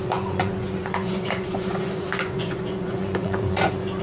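Hands kneading a crumbly bread-crumb dough in a stainless steel bowl, with irregular clicks and taps as fingers knock against the steel, the loudest near the end. A steady low hum runs underneath.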